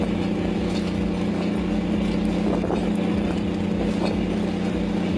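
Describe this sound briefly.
Steady drone of a squid-jigging boat's machinery running.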